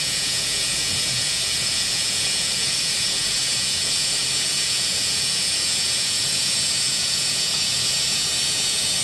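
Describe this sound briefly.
Oxygen and MAP-Pro fuel torch burning with a steady, even hiss of the flame and gas flow.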